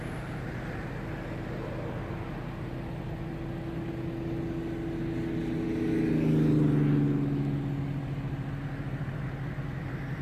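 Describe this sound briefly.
Road traffic outdoors: steady vehicle noise.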